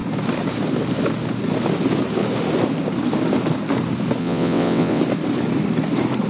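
Steady rushing noise of a sled sliding over snow as it is towed on a rope, with wind buffeting the microphone.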